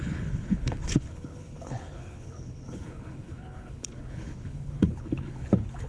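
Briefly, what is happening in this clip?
Low rumble of wind and water on a microphone mounted on a kayak, broken by a few short sharp clicks from handling a spinning rod and reel.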